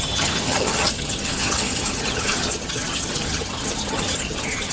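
Water gushing and splashing steadily as it churns below metal machinery, with a low steady machine hum underneath.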